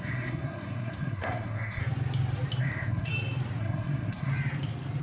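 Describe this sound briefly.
Small clicks and taps of electrical wires being twisted together and handled by hand.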